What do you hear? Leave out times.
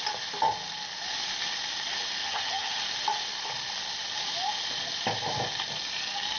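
Rice and browned vermicelli being stirred with a wooden spoon in hot ghee in a nonstick pot: a steady sizzle.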